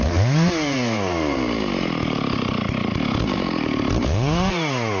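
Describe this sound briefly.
Two-stroke chainsaw revving up and down as its chain is pushed into coffee-tree roots and dirt.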